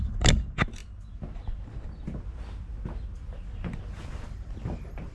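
Handling noise as a camera is picked up and carried: two sharp knocks about half a second and half a second in, then scattered light clunks and rustle over a low steady rumble.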